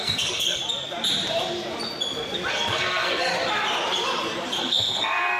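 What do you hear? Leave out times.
Basketball game in a gymnasium: a ball bouncing and players' voices.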